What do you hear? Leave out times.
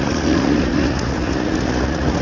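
Dirt bike engine running at speed on a gravel trail, heard from on board, its pitch holding fairly steady with small rises and falls of the throttle. Heavy wind noise on the microphone runs under it.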